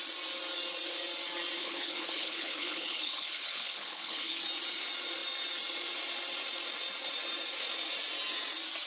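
Handheld angle grinder with a cutting disc running steadily as it cuts into a rusty steel plate, a continuous loud grinding whine.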